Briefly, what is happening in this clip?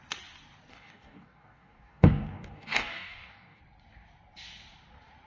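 Manual screen printing: a squeegee scraping plastisol-type ink across the mesh of a wooden-framed screen, with small ticks.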